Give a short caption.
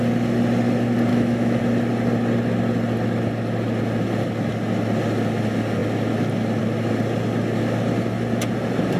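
Steady engine hum and tyre noise heard from inside a vehicle cruising along a paved highway.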